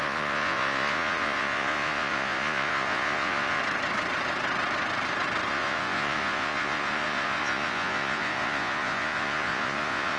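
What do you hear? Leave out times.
Massey Ferguson 385 tractor's diesel engine idling steadily.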